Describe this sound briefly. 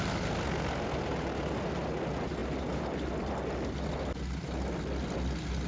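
Boeing Stearman biplane's radial engine idling on the ground with the propeller turning.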